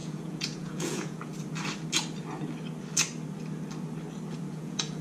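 Someone chewing a saucy seafood boil: scattered wet mouth clicks and smacks, the sharpest about two and three seconds in, over a low steady hum.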